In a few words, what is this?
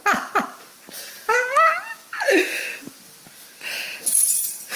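laughter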